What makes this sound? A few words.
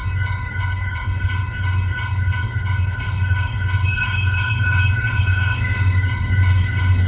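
crossing bell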